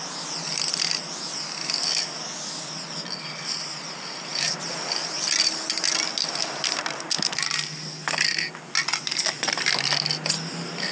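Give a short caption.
Aerosol spray-paint can hissing in repeated bursts of varying length as lines and fills are sprayed, with scattered short clicks and light rattles in between.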